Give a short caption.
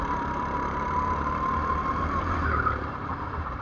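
Go-kart engine heard onboard, its pitch rising and falling over and over as the driver accelerates out of corners and lifts off into them.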